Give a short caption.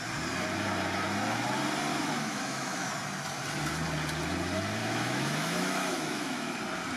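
UAZ off-roader's engine revving in repeated surges as the truck churns through a deep water-filled rut, with splashing water.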